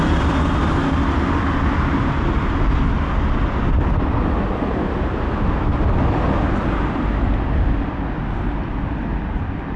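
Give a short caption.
A car drives past on the street.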